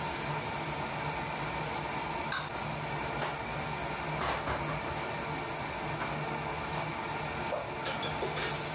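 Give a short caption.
A steady mechanical hum with occasional sharp clinks and knocks of cookware: a spatula against a pan and pots being handled on the stove.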